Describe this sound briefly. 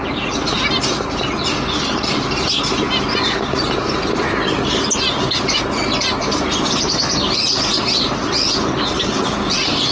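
A colony of aviary finches, mostly zebra finches, chirping continuously: many short, overlapping high calls with no pause.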